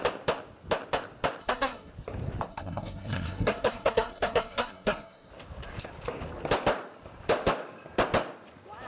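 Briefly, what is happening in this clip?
Handgun shots fired in fast strings of several shots each, with short pauses between strings, during a timed practical pistol stage.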